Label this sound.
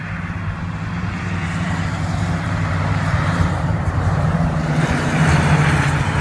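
vehicle engine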